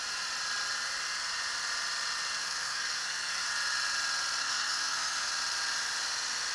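Car engine idling steadily under an open hood, a high whir with faint whining tones and little low rumble. It grows slightly louder about three and a half seconds in.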